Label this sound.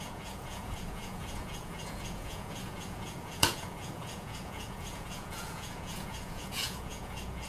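room tone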